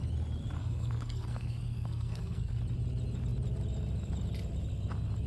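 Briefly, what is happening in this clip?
Axial SCX24 Deadbolt 1/24-scale RC crawler's electric motor and gear drive humming as it climbs over rocks.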